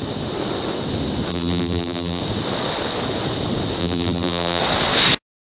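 Wind rushing over a bicycle-mounted camera's microphone while riding: a steady rough noise with a faint high whine underneath, cutting off suddenly near the end.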